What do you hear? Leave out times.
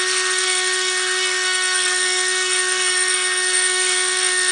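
Dremel rotary tool running at high rpm through a flex-shaft handpiece, its inverted-cone bit carving grooves into a Glock 19's polymer frame: a steady high-pitched whine that holds one pitch.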